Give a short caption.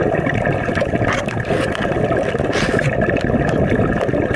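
Bubbling and rushing water heard underwater through a camera housing, a dense gurgling rush.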